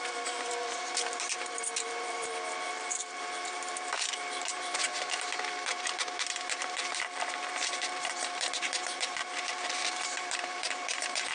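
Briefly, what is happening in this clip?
Manual staple gun driving staples through vinyl into a plywood seat board: a rapid, dense run of sharp clicks and snaps over a steady background tone.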